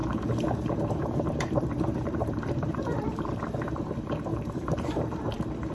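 Sinigang broth boiling in a stainless steel stockpot: a steady bubbling with many small pops.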